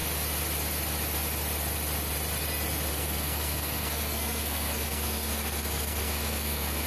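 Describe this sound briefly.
Large band sawmill running steadily as it saws a trembesi (rain tree) log: a constant low machine hum under a wide hiss.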